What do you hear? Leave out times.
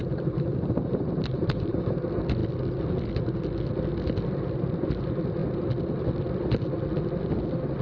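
Racing bicycle ridden fast in a group on a concrete road: steady tyre rumble and wind noise on the bike-mounted camera, with scattered sharp clicks and knocks.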